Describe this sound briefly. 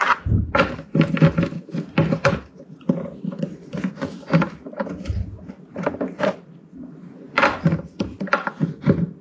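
A jack's nut being tightened onto the metal rear panel of a Roland CR-78 drum machine with a hand-turned 3D-printed plastic socket: a run of small irregular clicks and knocks.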